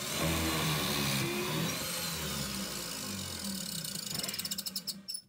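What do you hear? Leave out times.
Benchtop pocket-hole machine's motor running loud while its drill bit bores pocket holes into 3/4-inch plywood.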